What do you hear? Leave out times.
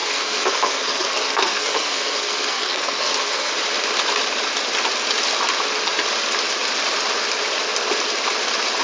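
Steady rushing of water spray and sea along a pole-and-line tuna boat's hull, with frequent irregular sharp knocks and slaps as tuna are swung aboard and land on the deck.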